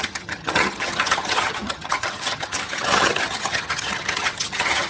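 Clear plastic packets of diamond-painting drills crinkling and crackling as hands handle them, in quick irregular rustles.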